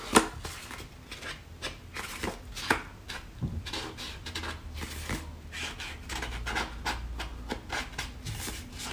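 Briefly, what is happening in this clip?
Ink pad dabbed and rubbed along the edges of a sheet of patterned paper to ink them: a long run of faint, irregular taps with light scraping.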